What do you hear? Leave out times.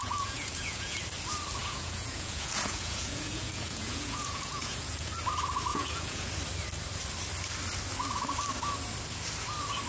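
Birds calling over and over.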